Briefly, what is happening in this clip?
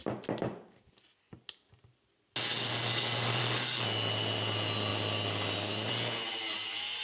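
Pencil scratching on masking tape, with a few handling knocks.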